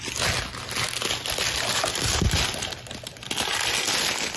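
Small plastic bags of diamond painting drills crinkling as they are handled, with scattered light clicks and one sharper click a little past halfway.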